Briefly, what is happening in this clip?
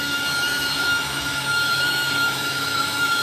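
Electric rotary car polisher running at a steady speed, a high, even motor whine as its foam pad works the paint of a car bonnet.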